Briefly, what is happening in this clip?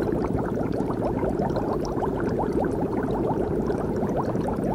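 Steady, muffled bubbling and gurgling of an aquarium as heard from inside the tank: a dense crackle of small bubbles over a low, even hiss from the aerator and filter.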